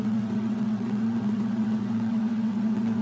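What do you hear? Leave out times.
Pork pieces deep-frying in hot oil in a small saucepan, a steady sizzle with a steady low hum underneath.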